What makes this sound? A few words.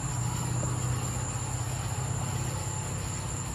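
insects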